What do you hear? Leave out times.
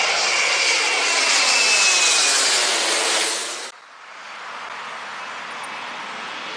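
Twin-turbofan jet airliner, an Embraer E190, climbing out at takeoff power low overhead: the engine noise swells to a loud rumble with a high fan whine, and its pitch sweeps as the jet passes.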